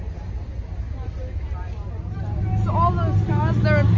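A steady low rumble runs under people talking. A close voice starts speaking about two and a half seconds in and grows louder toward the end.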